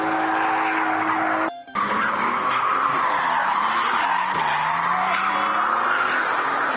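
A car drifting, with the engine held at high revs and the tyres squealing. The sound breaks off briefly about one and a half seconds in, and the engine note wavers and drops midway through.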